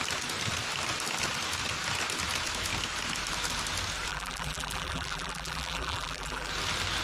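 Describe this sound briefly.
HO-scale model trains rolling over a truss bridge on KATO Unitrack: a rapid, steady clicking and rattling of small metal wheels over the track.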